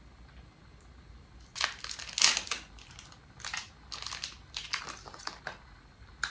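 Plastic snack wrapper crinkling and tearing open, a run of short crackles over about four seconds with one more crackle near the end.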